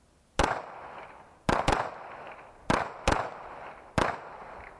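Six 9mm pistol shots in about three and a half seconds, some in close pairs, each followed by a short echo: two shooters firing three rounds each one-handed in a timed qualification string.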